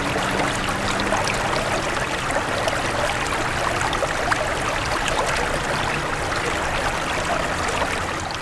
Fishpot Creek, Valley Park, Missouri, USA - Fishpot Creek
Water level was low so was able to get out on some rocks in the middle of the creek to make this ambient recording.